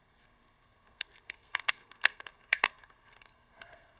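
A quick run of about half a dozen sharp clicks and clacks, between about one and three seconds in, as small tools are picked up and set down among others on a cluttered workbench.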